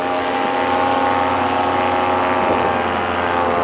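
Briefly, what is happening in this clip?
Paramotor's two-stroke engine and propeller throttling up: after a quieter stretch with a couple of thumps.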